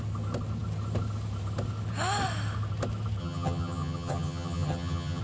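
Steady low hum of a car's engine and cabin while it sits in traffic in heavy rain, with irregular sharp ticks of raindrops hitting the car. About two seconds in, a person makes a brief voiced sound.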